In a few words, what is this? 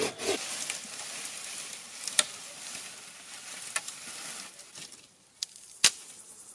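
hand saw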